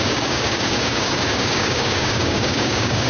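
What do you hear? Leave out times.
Heavy downpour: a steady, even hiss of rain pouring onto flooded streets.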